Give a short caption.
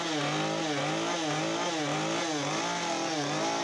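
Gas chainsaw running continuously while carving wood, its engine speed rising and falling constantly as it cuts in and out.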